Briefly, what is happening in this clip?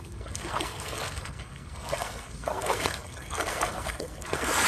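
Hands splashing and sloshing in shallow pond water in irregular bursts, over a low steady rumble.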